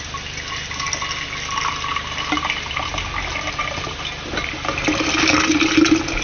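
Hot maple syrup poured from an enamelware coffee pot into a glass canning jar: a steady trickling stream into the jar, growing louder over the last couple of seconds as the jar fills.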